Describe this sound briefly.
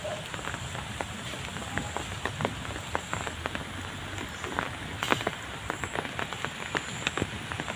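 Steady rain falling on the river, grass and leaves, a dense patter with scattered sharper drops.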